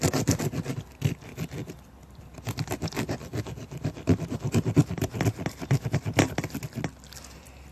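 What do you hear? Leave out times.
A knife sawing back and forth along a bluegill to fillet it: rapid, short scraping strokes.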